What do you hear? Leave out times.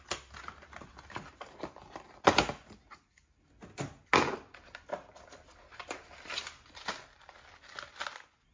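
Cardboard box of a TV wall mount being opened and unpacked by hand: flaps and cardboard inserts rustling and scraping, with several sharp knocks and small clatters as parts are lifted out and set down on a wooden floor.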